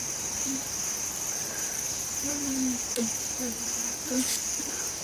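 Steady high-pitched insect drone, such as crickets or cicadas, with a few short wordless voice sounds and one sharp click a little past the middle.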